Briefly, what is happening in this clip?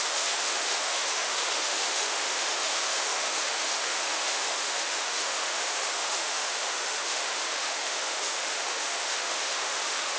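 Steady rain falling, a dense even hiss.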